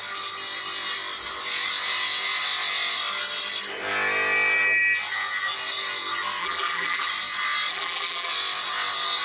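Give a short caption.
Table saw ripping wood into strips.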